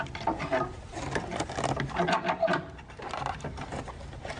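Irregular plastic clicks, knocks and rattles of a Ford Fusion ECU wiring-harness connector being pushed and worked onto the engine control unit, busiest and loudest about halfway through.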